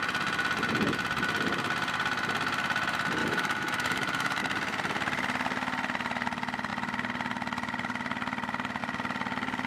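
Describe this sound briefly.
Single-cylinder diesel engine of a two-wheel walking tractor running steadily under load, with a knocking beat.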